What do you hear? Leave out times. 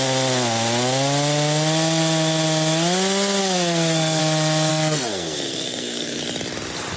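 Chainsaw running under load, cutting slices into a log. Its engine pitch sags and recovers several times as the bar bites into the wood.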